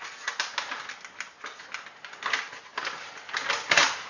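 Cardboard and plastic packaging rustling and crackling as it is pulled open by hand: a quick, uneven run of crinkles and clicks, loudest near the end.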